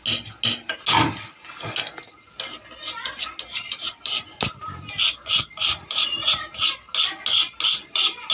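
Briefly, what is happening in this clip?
A knife cutting rows of slits through thin, oiled parotta dough, its blade striking and scraping the board beneath, to shape the parotta.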